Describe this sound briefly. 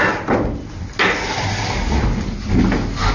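Irregular scraping and rubbing strokes with a few sharp clicks: wet gypsum plaster being pressed and wiped by hand along a straightedge on the edge of a ceiling beam.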